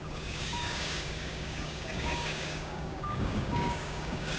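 Street ambience in a shopping arcade: a steady low hum and traffic noise with indistinct voices, and a few brief faint high tones.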